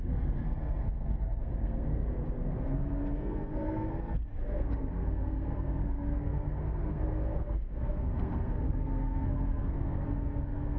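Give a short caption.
1995 Toyota Supra's twin-turbo 2JZ-GTE straight-six, boosted to 19 psi, heard from inside the cabin under hard acceleration: the revs climb and cut off sharply at each gear change, several times.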